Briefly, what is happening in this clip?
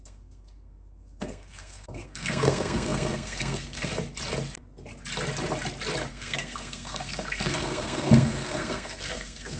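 Kitchen tap running into a stainless-steel sink as scallions are rinsed by hand, with the water splashing.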